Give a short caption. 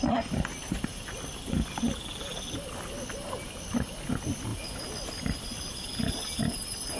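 Wild boar, a sow with striped piglets, grunting and snuffling in short separate bursts while they feed.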